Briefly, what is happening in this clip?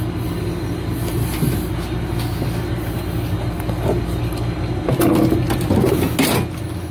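A car battery being handled and set down in its battery tray.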